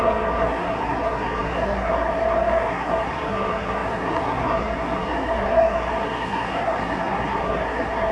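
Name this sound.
diesel locomotive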